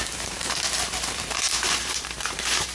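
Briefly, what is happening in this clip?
Parchment paper being peeled off the side of a baked loaf of bread, crinkling and rustling in a run of small crackles.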